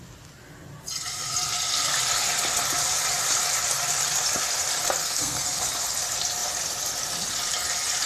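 Marinated chicken pieces going into hot oil in a kadhai. Sizzling starts suddenly about a second in and stays steady, with an occasional pop.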